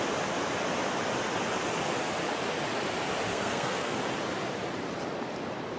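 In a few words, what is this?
rushing water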